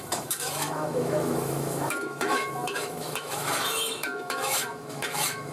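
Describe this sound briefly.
Metal ladle scraping and knocking against a steel wok as fried rice is scooped out onto a plate: a run of sharp metallic scrapes and clinks.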